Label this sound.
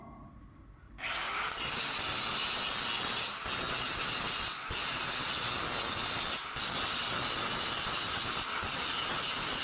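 angle grinder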